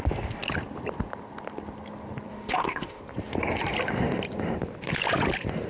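Lake water sloshing and gurgling right at the microphone as the camera is dipped under the surface and lifted out, with drips and several sudden splashes.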